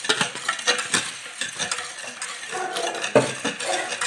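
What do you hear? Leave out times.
Wire whisk stirring a thick cream-and-milk mixture by hand in a stainless steel bowl, with irregular clicks and scrapes of the whisk against the metal.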